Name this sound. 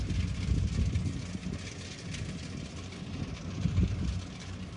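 combine harvester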